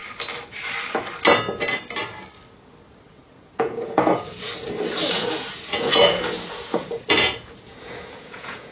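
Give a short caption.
Small metal screws and nuts clinking in a shallow aluminium tin, with thin aluminium sheet parts of a weather vane kit clattering on a wooden table.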